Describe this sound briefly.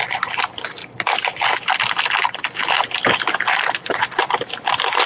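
Thin plastic bag crinkling and rustling in the fingers, with quick irregular crackles and small clicks from the toy building pieces inside it.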